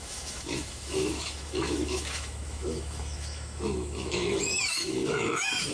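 Piglets grunting in short repeated grunts, with a higher wavering squeal about five seconds in.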